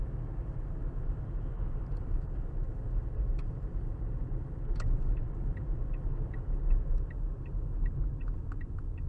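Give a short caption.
Car driving, picked up by a windscreen dashcam's microphone inside the cabin: a steady low road and engine rumble with a few faint knocks.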